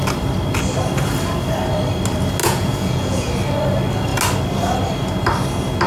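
Scattered light clicks and taps at an uneven pace, two of them sharper and louder near the middle, over a faint steady hum.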